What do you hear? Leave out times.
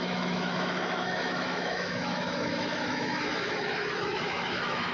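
Kubota MU5501 4WD tractor's diesel engine running steadily under load, with a constant low hum, as it drives a rotavator through deep, sticky wet mud.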